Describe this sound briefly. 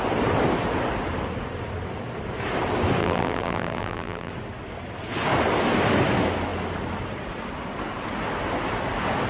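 Small ocean waves breaking and washing up a sandy beach.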